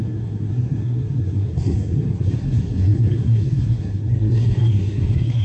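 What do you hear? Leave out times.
Tram passing close by: a steady low rumble of wheels on rails that rises as it arrives.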